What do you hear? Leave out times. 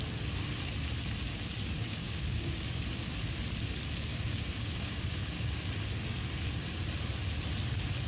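Water jets of a large illuminated fountain spraying high and splashing back down into the pool: a steady hiss of falling water over a low rumble.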